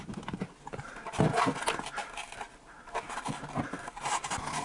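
Handling noise of a plastic recessed Halo LED light and its junction box being pushed up into a hole in the drywall ceiling: scraping and rustling, with one sharp knock about one and a half seconds in and a few lighter clicks later.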